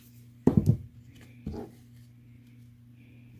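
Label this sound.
glue bottle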